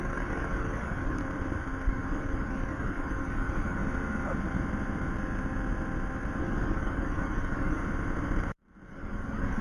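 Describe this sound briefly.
Two-stroke 50 cc single-cylinder engine of a 1992 Aprilia Classic 50 Custom moped running under way.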